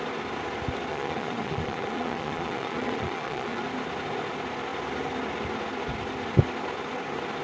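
A small plastic loose-powder jar and a powder puff being handled, giving a few soft bumps, the clearest about two-thirds of the way through, over a steady, faint background hum.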